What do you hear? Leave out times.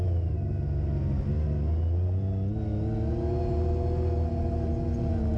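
Off-road vehicle engine running hard on a dirt trail, its pitch rising and falling repeatedly as the throttle is opened and eased off.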